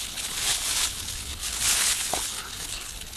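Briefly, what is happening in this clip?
Clear plastic food gloves and a plastic bag crinkling and rustling as fish balls and small sausages are pushed onto bamboo skewers, with a steady low rumble underneath.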